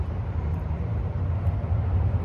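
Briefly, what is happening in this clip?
Steady low rumble of motor traffic.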